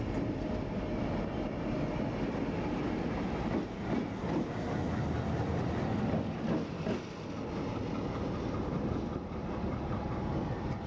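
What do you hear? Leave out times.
Diesel engine of an OSE MLW MX627 locomotive (A501) running steadily as the locomotive moves slowly along the track.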